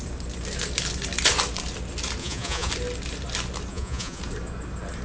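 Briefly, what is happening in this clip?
Foil trading-card pack wrappers crinkling and cards being handled and squared on a stack, in scattered short crackles and clicks.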